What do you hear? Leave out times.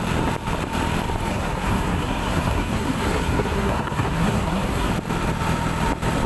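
Motorbike riding at steady speed on a paved road: a continuous engine hum mixed with wind and road noise, with a faint steady whine above it.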